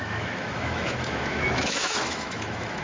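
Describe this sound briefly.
Pneumatic impact wrench with a 21 mm deep-well socket hammering lug nuts off a truck's front wheel, in two short bursts of air hiss and rattling.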